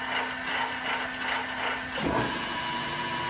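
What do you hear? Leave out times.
LeBlond Regal Servo Shift lathe's headstock gearing running steadily with a low hum.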